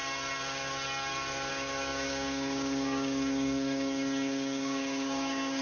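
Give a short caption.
Turnigy G-46 electric brushless outrunner motor spinning a propeller under power: a steady, loud hum and whine whose pitch shifts slightly a couple of times.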